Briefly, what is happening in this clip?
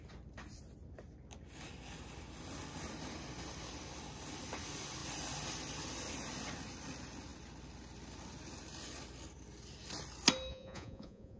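Leather strip drawn through a roller machine whose rotary cutter shaves a thin strand off it, rubbing and scraping in two long passes.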